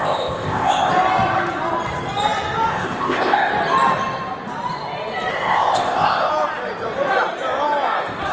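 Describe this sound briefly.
Basketball game in a gym: a ball bouncing on the hardwood court and sharp knocks of play, under many overlapping voices of players and spectators calling out, all echoing in the large hall.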